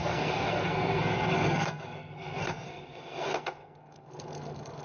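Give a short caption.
Oxy-acetylene cutting torch hissing steadily as it melts through a seized steel nut on a broken shock bolt. A few sharp clicks break in, each with a brief dip in the hiss.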